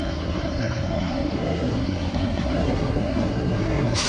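EP1M electric locomotive running along the platform, a steady low rumble of the locomotive and its wheels on the rails. About four seconds in, as the locomotive draws alongside, a short sharp hiss cuts in.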